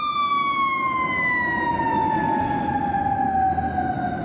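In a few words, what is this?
siren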